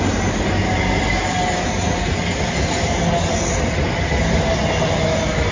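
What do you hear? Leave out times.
Diesel passenger train running slowly past the platform: a steady rumble of wheels on rail, with a thin squeal from the wheels.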